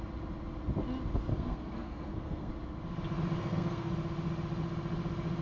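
Sailboat's engine running steadily under way at about 1800 rpm, with wind rushing over the microphone. About halfway through, a steady engine hum comes up more clearly.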